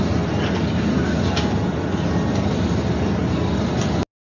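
Steady low rumbling hum of supermarket refrigerated display cases and store ambience, with a few faint clicks. It cuts off suddenly near the end.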